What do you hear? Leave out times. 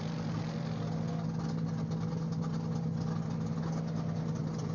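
Rock bouncer's engine idling steadily with an unbroken low drone.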